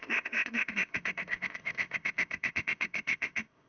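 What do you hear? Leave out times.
Duck quacking: two drawn-out quacks.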